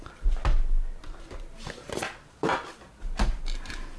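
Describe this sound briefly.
Handling noises from a cardboard trading-card box: a series of short taps, knocks and scrapes.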